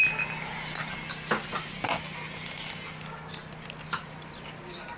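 Tableware clinking on ceramic dishes: one ringing clink right at the start, then a handful of lighter separate clicks and taps over the next few seconds. A faint steady low hum runs underneath.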